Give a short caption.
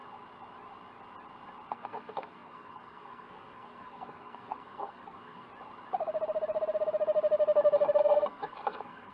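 Eastern screech owl trill.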